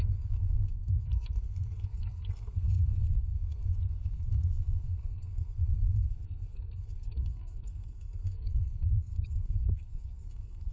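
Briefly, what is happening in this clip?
Great tit shifting and working in its moss nest cup inside a wooden nest box, heard close up: irregular low bumps and rumbles from its body against the nest and box, with scattered small clicks and scratches.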